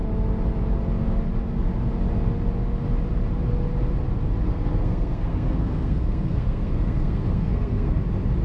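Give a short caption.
MTM-tuned Audi RS3 R's turbocharged 2.5-litre five-cylinder engine pulling at Autobahn speed, heard inside the cabin.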